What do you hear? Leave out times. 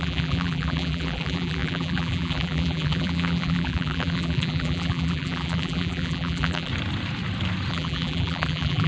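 Light rain falling steadily, a soft hiss with scattered tiny drop ticks.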